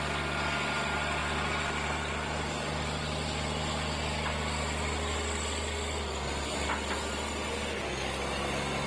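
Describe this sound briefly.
Caterpillar D6C crawler dozer's diesel engine running hard under load as its blade pushes a large boulder.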